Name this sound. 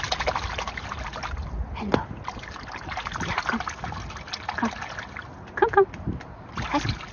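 water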